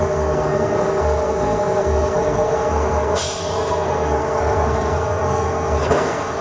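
Siber Hegner bed-type variable-speed vertical milling machine running, its drive giving a steady whine with an uneven low pulsing underneath, and two short clicks about three and a half and six seconds in.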